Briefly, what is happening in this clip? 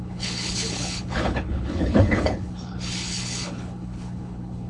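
Steel lathe knife drawn across wet 600-grit sandpaper on a glass plate.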